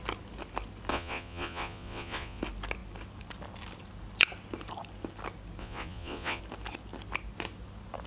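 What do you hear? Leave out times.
Sushi rolls being chewed close to the microphone: a steady run of small wet mouth clicks, with a few louder clicks along the way.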